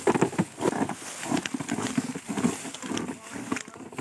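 Dry sugarcane leaves crunching and rustling in quick, irregular bursts under the hooves of a young buffalo and the wheels of the cart it pulls, loaded with sugarcane.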